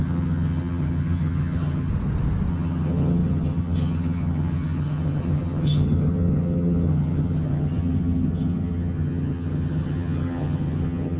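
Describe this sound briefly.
A motorcycle riding slowly in dense city traffic: its engine running steadily under a low rush of road noise, with other motorbikes and cars close around it.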